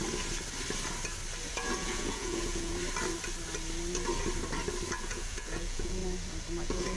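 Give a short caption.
Chicken, onions, tomatoes and garlic paste sizzling steadily in hot oil in a steel pot, stirred with a steel ladle that scrapes and clicks against the pot: the masala being fried down after the tomatoes go in.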